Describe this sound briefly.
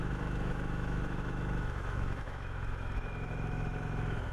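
Motorcycle engine heard from the bike, running low through a stop-sign turn.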